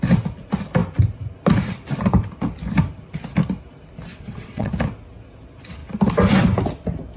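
Empty plastic washbasin knocking and rocking on a wooden floor as a kitten climbs in and out of it: a string of irregular knocks, with a longer, louder rattle about six and a half seconds in.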